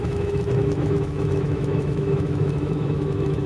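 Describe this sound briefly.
Cabin noise of a jet airliner rolling out on the runway after touchdown.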